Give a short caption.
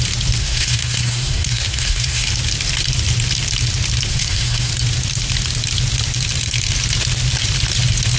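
Wood fire crackling in a fireplace: a steady, dense run of small pops and crackles over a low, even rumble.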